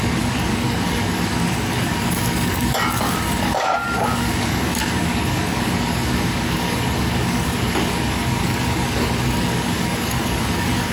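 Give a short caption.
Steady low rumble of a restaurant kitchen's lit gas range while pans simmer.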